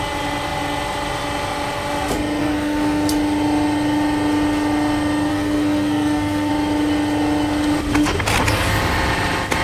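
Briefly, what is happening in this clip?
Home-made hydraulic press's pump running with a steady hum, with a few knocks early on as wax chunks are handled.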